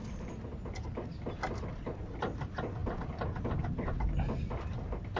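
Irregular small clicks and scrapes of hands working an oil syringe in the end of a Suzuki S-Presso's clutch cable and pushing and pulling the cable, over a low steady rumble.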